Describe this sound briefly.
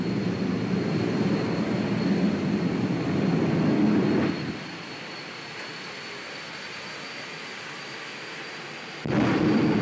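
Jet car dragster's turbine engine running with a steady high whine.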